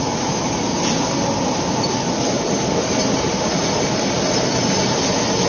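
Automatic tableware packing machine running: a steady, fast mechanical rattle over an even hum, with one sharp click about half a second in.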